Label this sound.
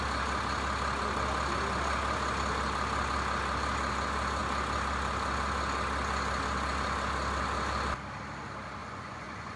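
vehicle engine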